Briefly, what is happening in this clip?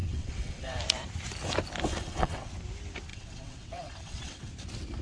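A few short, high-pitched vocal sounds from a young child over a steady low rumble.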